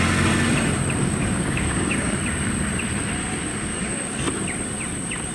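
Forest ambience: a bird repeating short, falling chirp notes about two to three times a second over a steady high-pitched whine, with a low rumble that fades out in the first second.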